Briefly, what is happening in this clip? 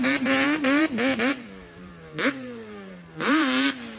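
Yamaha Banshee quad's twin-cylinder two-stroke engine on Toomey T5 expansion-chamber pipes, revving hard as it is ridden, its pitch climbing and falling again and again with the throttle.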